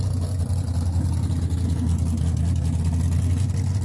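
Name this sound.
car engine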